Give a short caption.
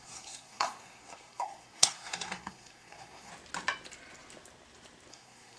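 Food being stirred in a wok with a spatula over a faint sizzle, with a few sharp clacks of the utensil against the pan.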